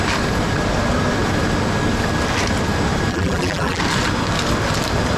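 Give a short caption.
Steady background din of a busy seafood market stall, with a few short sharp knocks or splashes.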